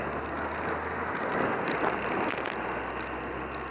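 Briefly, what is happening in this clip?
Wind rush on the microphone and road noise from a moving bicycle in traffic, with a few sharp clicks.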